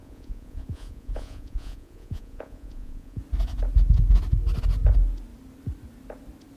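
Small filbert paintbrush tapping and dragging acrylic paint across a stretched canvas, recorded close: short scratchy dabs and ticks, with a run of louder dull thuds from the canvas about three and a half to five seconds in.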